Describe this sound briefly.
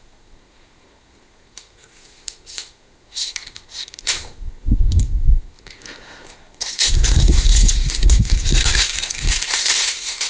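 Plastic shrink-wrap being torn and crinkled off a cardboard box, with handling bumps and a few sharp clicks.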